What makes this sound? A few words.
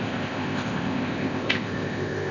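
griddle sizzle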